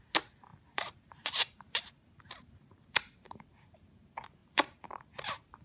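A baby sucking and smacking its lips: about a dozen sharp smacks at irregular intervals, roughly two a second.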